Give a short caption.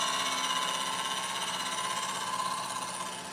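Face mill with polished Walter WK10 inserts, spinning at 800 RPM on a milling machine, taking a light facing cut across an aluminum water pump housing.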